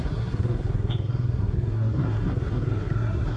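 TVS Apache 160's single-cylinder engine running steadily as the motorcycle is ridden, heard from on the bike. The sound cuts in a moment after the start, following a brief dropout.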